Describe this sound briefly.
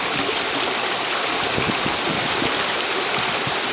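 Steady rushing hiss of running water, unchanging throughout.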